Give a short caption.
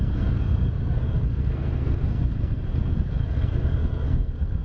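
Harley-Davidson XL883C Sportster's 883 cc air-cooled V-twin running steadily as the bike is ridden along at an even pace, its deep engine pulse dominating.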